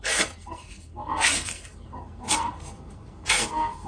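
Abrasive sanding pad rubbed along a steel scythe blade to sharpen it: four short rasping strokes, about one a second.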